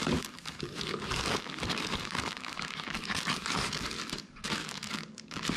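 Clear plastic bags crinkling as they are handled and lifted out of a cardboard box: irregular, continuous rustling with a short lull near the end.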